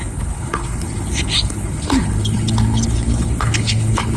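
Pickleball paddles hitting a hard plastic pickleball back and forth in a rally, a series of sharp pops that come closer together near the end.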